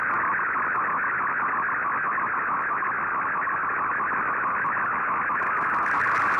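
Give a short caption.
Shortwave digital-mode picture transmission received on 15770 kHz through an Icom IC-R8600 in AM: an MFSK image signal heard as a steady, rapidly warbling tone band, the sound of a picture being sent line by line.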